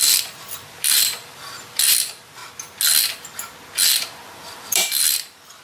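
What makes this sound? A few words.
ratchet wrench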